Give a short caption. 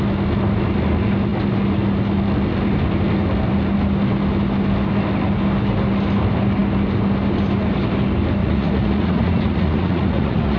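Steady running noise inside a moving passenger train carriage: the wheels rolling on the track, with a constant low hum throughout.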